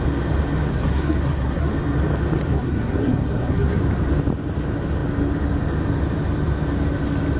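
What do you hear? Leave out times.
Speedboat's engines running steadily under way, a loud, even drone.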